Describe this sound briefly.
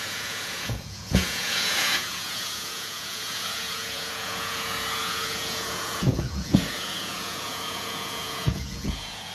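Henry Xtra vacuum cleaner running with a steady hiss and motor hum.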